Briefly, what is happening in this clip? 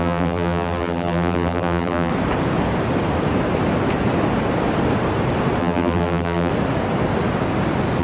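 Blizzard wind blowing through a forest: an even, unbroken rushing noise with no single gust standing out.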